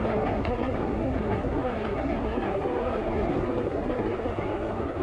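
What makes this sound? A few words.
steam train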